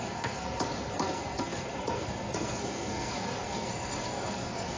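Spatula knocking and scraping against a stainless steel pan while stirring sautéing tomatoes and onions: about seven sharp taps in the first two and a half seconds, then only a steady hiss.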